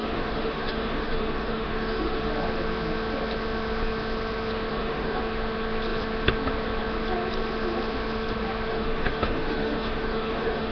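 Steady low electrical hum with a faint buzzing overtone, and a few faint clicks.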